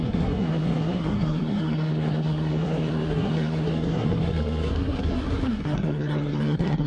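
Sports motorcycle engine running at a steady road cruise, with wind rush on the bike-mounted microphone. About four and a half seconds in, the engine note drops away for just over a second, then comes back steady at a slightly lower pitch.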